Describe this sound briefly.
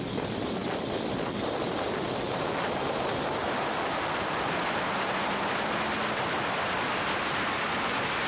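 Steady heavy wind rush on the microphone of a car at track speed, with a faint engine note underneath that rises and falls in pitch a few times.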